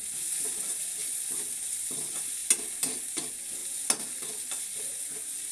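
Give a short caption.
Sarputiya gourd frying in oil in a steel kadhai: a steady sizzle.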